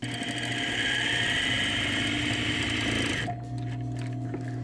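Electric sewing machine running, stitching a seam; it starts abruptly and stops about three and a half seconds in. A steady low electric hum carries on underneath.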